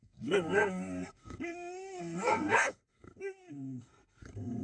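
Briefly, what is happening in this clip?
A dog vocalizing: a string of short, wavering whines that rise and fall in pitch.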